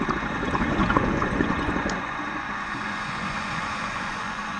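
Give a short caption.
Scuba diver breathing through a regulator underwater, heard from the diver's camera.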